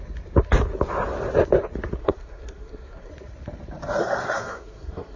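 Scattered knocks and steps of someone walking about and handling things around a pigeon loft, followed by two short rustling scrapes near the end.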